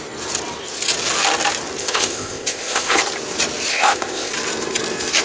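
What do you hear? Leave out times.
Hands squeezing and crumbling damp chunks of sand and dirt in a plastic tub: a run of irregular gritty crunches and crumbles, with bits falling back into the tub.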